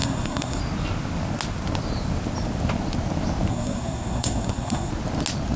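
Log campfire crackling, with about six sharp pops scattered through, the loudest about five seconds in, over a low steady rumble.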